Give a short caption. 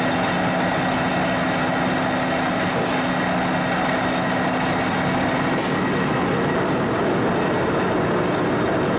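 Century-old double-bladed circular sawmill running with a steady machine hum.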